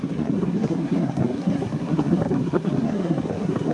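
Volvo climate-control blower fan running near its top speed, a loud steady rush of air from the dashboard vents that buffets the microphone. It starts to die away right at the end as the fan is turned down.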